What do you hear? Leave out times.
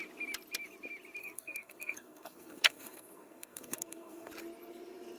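A steel pry tool scraping a stuck old gasket off an engine flange.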